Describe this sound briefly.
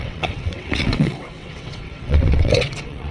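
Handling noises of small gift items and a box: scattered clicks and knocks.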